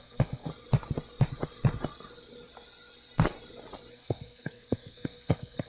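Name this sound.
stylus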